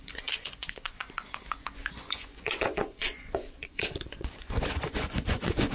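Fingers tapping and scratching on surfaces right at a microphone: a fast, irregular run of sharp taps, the loudest around the middle, turning to denser scratchy rustling in the last second or so.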